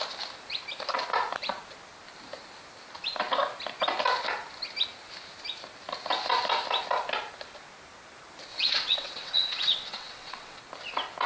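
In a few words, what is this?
hen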